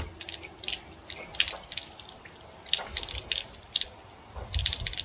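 Irregular light clicks and clatter of small hard parts being handled, in a few short clusters, with soft low thumps among them.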